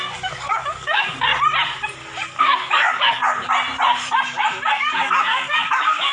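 Several dogs barking and yelping at a wild boar, their high, excited barks coming fast and overlapping one another without a break.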